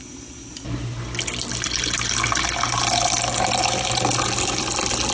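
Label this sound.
pouring coffee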